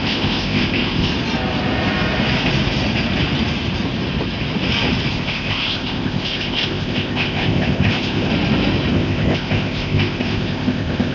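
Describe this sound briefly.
Freight train rolling past a grade crossing.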